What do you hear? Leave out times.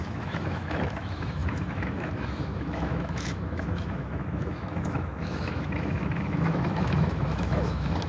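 Steady low outdoor rumble, fluctuating in level, with a few faint clicks.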